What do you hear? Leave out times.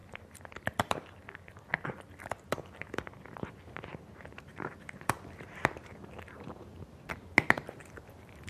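A cat eating crunchy food, chewing with sharp crunches.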